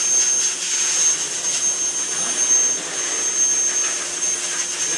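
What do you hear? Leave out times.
Pet grooming blower dryer running steadily, blasting air through its hose onto a wet dog's coat, with a steady high whine over the rush of air.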